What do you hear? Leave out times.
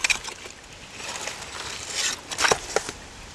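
Long knife carving cooked beef off a spit-roasted whole bull: irregular slicing and scraping strokes with sharp clicks of the blade.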